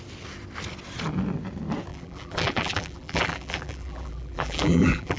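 Paper instruction sheet and cardboard kit box being handled on a table: quiet rustling of paper with a few sharp taps and knocks, the sharpest about two and a half seconds in.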